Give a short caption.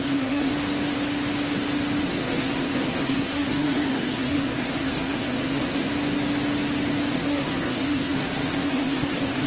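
Bottling line conveyors and machinery running: a steady, even factory din with a constant hum.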